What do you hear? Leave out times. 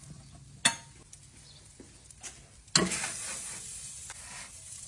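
Cooking on a charcoal grill.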